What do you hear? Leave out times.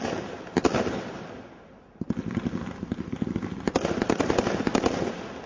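Brothers Pyrotechnics Open Fire II, a category 3 combination Roman candle barrage, firing rapid shots and bursting stars.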